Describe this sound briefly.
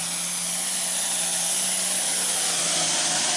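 Diesel engine of a pulling tractor at full throttle, hauling the sled down the track.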